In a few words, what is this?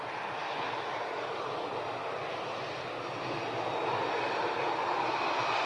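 airplane engine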